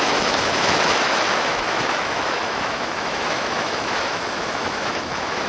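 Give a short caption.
Flowing creek water: a steady, even rush with no separate splashes or knocks.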